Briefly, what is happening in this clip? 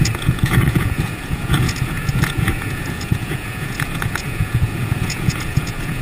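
Mountain bike rolling along a dirt forest trail: steady tyre noise with a low rumble and many small rattles and knocks as the bike goes over bumps.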